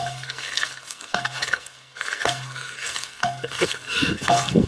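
A wooden rolling pin knocking on a board and rolling out momo wrappers, about once a second: a sharp knock, then a low rumble as the pin rolls.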